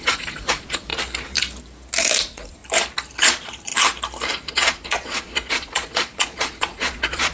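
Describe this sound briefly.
Raw celery stalk being chewed close to the microphone: continuous crisp, crunchy chewing.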